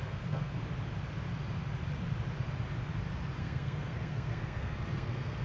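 A steady low rumble with a faint hiss above it, and no distinct sounds standing out.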